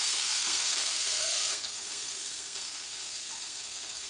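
Whole spices and cumin seeds sizzling steadily in hot oil in a wok as a tadka (phoron) is tempered. The hiss eases a little about two seconds in.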